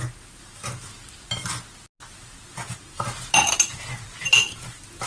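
Spoon scraping and clinking against a ceramic bowl while oil is stirred into semolina: a run of short, quiet scrapes, with two louder ringing clinks about three and a half and four and a half seconds in.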